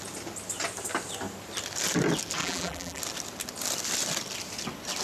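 A plastic bag rustles while a metal tablespoon scrapes and taps against a stainless steel bowl. There is one louder knock about two and a half seconds in.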